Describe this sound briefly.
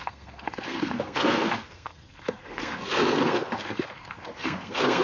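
Muddy water being bailed out of a ditch with a plastic bucket.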